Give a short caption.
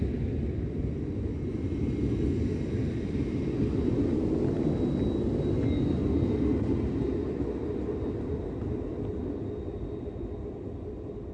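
LNER Azuma (Hitachi intercity multiple-unit) train running slowly along the platform.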